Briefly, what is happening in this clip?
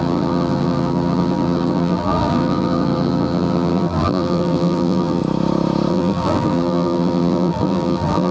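Yamaha WR250R dual-sport motorcycle's single-cylinder four-stroke engine running steadily as the bike rolls along a dirt track, with a few short knocks and clatters spread through.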